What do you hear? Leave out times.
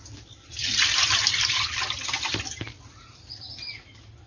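Water poured from a steel bowl onto pieces of raw meat in a bowl, splashing: the meat being rinsed.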